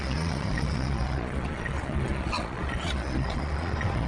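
A herd of wild boar crossing a street, with one brief, sharp, high call from the animals about two and a half seconds in, over a steady low rumble.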